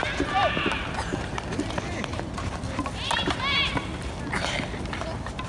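High-pitched children's voices calling out across a field hockey pitch, in several short bursts, mixed with scattered sharp taps of hockey sticks striking the ball on artificial turf.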